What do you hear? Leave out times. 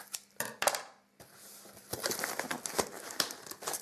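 Packing tape and cardboard of a heavily taped mailing box being cut with scissors and pulled open by hand: an irregular run of crackles, rips and crinkling.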